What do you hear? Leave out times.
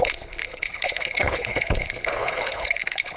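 Underwater noise picked up through a camera housing mounted on a speargun.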